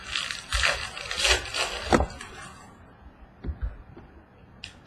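Rustling and crinkling of a trading-card pack and cards being handled for about two seconds, then a few faint taps of cards on the table.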